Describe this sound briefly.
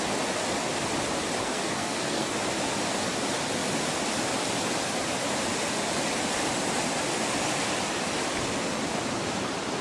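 Water rushing over a mill weir and churning through the mill race, a steady, unbroken rush.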